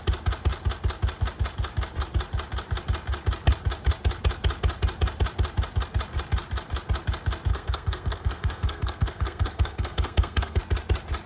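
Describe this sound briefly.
Lister A single-cylinder stationary engine running through a tall upright exhaust pipe, with an even, rapid exhaust beat.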